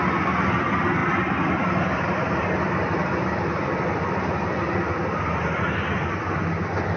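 GAM Ruilong tracked combine harvester cutting and threshing rice close by: a loud, steady mechanical drone of its engine and machinery.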